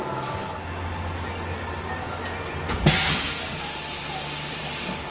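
Optimum Optimill F80TC CNC mill running with a steady hum. About three seconds in there is a sharp clunk, then a loud hiss of compressed air for about two seconds: the spindle releasing its tool during an automatic tool change.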